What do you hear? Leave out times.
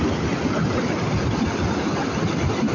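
Shallow rocky river running over stones and small rapids: a steady rush of water.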